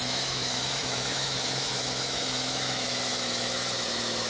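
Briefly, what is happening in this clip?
John Deere 4020 diesel tractor's six-cylinder engine running flat out under full load while pulling a weight-transfer sled, a loud steady drone with a high whine above it.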